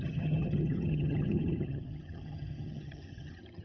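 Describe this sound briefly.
Scuba diver breathing through a regulator underwater, heard close to the camera.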